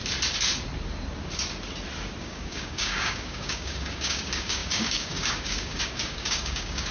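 Hands rubbing and scratching through hair and over skin during a head and neck massage: a string of short, irregular, scratchy rustles over a low steady hum.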